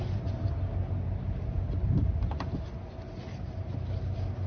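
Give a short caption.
An engine running steadily.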